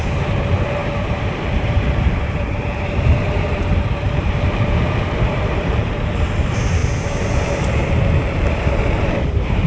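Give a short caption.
Mountain bike rolling fast downhill on asphalt: wind rushing over the microphone with the steady roar and hum of the tyres on the road. The hum rises slightly in pitch as speed builds.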